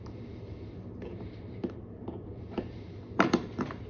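Plastic clicks and knocks as a 12-volt plug is handled and pushed into the socket of a battery box: a few scattered clicks, then the loudest, a quick double knock, about three and a half seconds in.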